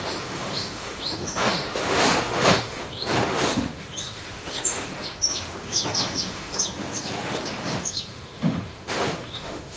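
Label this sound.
birds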